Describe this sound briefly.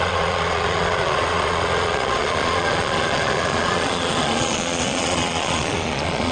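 Kubota L6060 tractor's diesel engine running with its snowblower working, a steady loud drone that grows louder as the machine comes close.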